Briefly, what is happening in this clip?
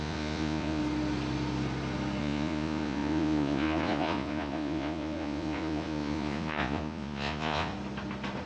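Excavator's diesel engine running with a steady hydraulic hum, heard from inside the cab as the boom and bucket work soil, with a few short knocks along the way.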